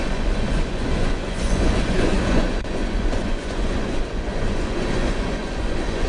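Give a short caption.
Freight train of covered hopper cars rolling past, a steady loud rumble of steel wheels on rail with a few sharp clicks.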